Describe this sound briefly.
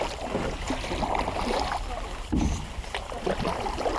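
A canoe being paddled.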